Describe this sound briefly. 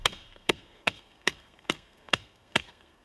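Small hatchet chopping into a fallen, moss-covered log.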